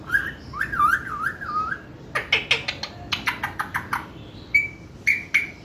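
Pet parrot calling: a whistle that wavers up and down for about two seconds, then a quick run of sharp chirps, and a few short high whistled notes near the end.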